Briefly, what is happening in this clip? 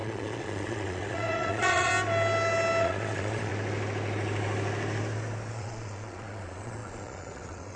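Diesel locomotive engine (TCDD DE 24340) running on a depot engine-and-horn test. The engine builds in level.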